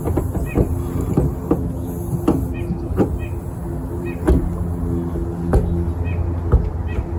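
Irregular metallic clicks and knocks of locking pliers and channel locks gripping and working a seized wiper-arm spline collar, the loudest knock about halfway through, over a steady low hum.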